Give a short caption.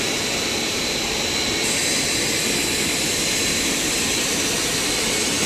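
A PVC braided hose extrusion line and its braiding machine running: steady machine noise with two thin, high, steady whines.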